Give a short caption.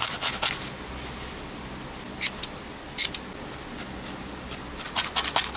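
Felting needle stabbing repeatedly into wool roving, attaching a needle-felted cat ear.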